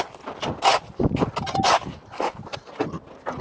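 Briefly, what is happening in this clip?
A steel shovel scraping over a concrete base and scooping broken tile and screed rubble.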